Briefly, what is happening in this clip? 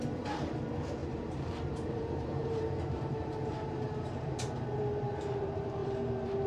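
A train running along the track, heard from the driver's cab: a steady rumble of wheels on rails with slowly gliding whines and occasional sharp clicks.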